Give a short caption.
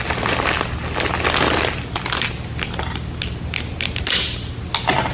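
Clear plastic wrapper crinkling as it is handled.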